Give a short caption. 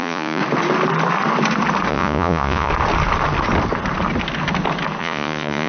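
Aventon Aventure e-bike and homemade kayak trailer rolling over gravel.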